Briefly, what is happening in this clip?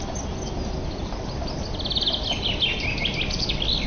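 Birds singing.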